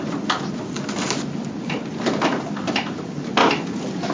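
Kitchen knives cutting onions on cutting boards: irregular taps and knocks of blades meeting the boards, about two a second, with one louder knock about three and a half seconds in.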